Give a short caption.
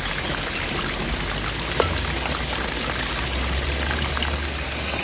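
Spring water pouring in a steady stream from the lip of a stone trough and splashing onto rocks and a shallow pool below.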